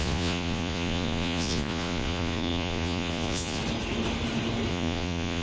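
Large kitchen knife cutting through roasted pork ribs on a plastic cutting board, with a few sharp knocks as the blade strikes the board, the loudest about two seconds in. A steady low hum runs underneath.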